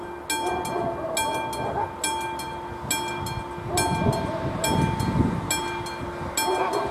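Classic level-crossing warning bell ringing in a steady rhythm, one clang a little under every second. It signals that the crossing is active and a train is approaching. A low rushing noise swells beneath it about halfway through.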